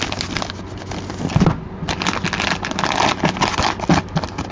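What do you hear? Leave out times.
Plastic trading-card bundle-pack pouches crinkling and tearing as they are handled and opened, in many short crackles.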